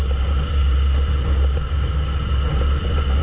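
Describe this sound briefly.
Yamaha YZF-R3's parallel-twin engine and the bike's motion while riding at steady speed: a loud, steady low rumble with no letup.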